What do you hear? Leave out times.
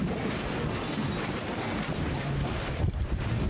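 Loud, continuous rattling and clattering of a building's fixtures and contents shaking in a strong earthquake.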